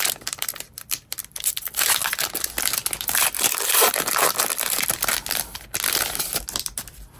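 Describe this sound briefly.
A foil trading-card pack wrapper being torn open and crinkled.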